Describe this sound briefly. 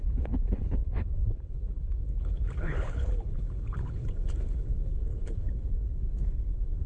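Steady wind buffeting the camera microphone over choppy sea.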